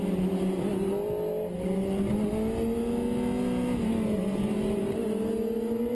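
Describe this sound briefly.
2006 Yamaha R6 inline-four sport bike engine under load on track, heard from the bike itself with wind rushing over the microphone.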